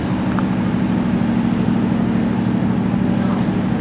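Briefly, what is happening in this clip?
Steady low drone of a ship's engines running in port, one constant hum that holds its pitch throughout.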